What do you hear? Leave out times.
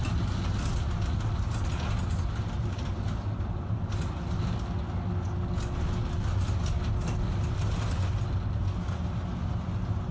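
A bus's diesel engine running and road rumble, heard from inside the cabin while the bus drives along.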